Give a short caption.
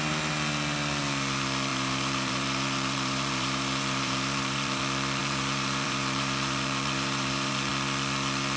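Maruyama MS053D-20 backpack power sprayer's small two-stroke engine running steadily while the wand sprays mist.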